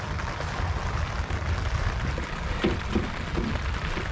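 Steady rain falling on a tarp overhead, an even hiss, with a faint click about three seconds in.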